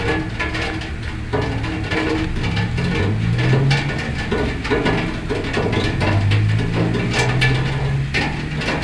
rain cascading off splash-boards at the back of third floor flat, recorded from open window